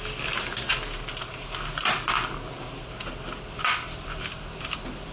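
Small knife cutting through a chocolate bonbon's tempered chocolate shell: a few sharp cracks and clicks, loudest about two seconds in and again near four seconds.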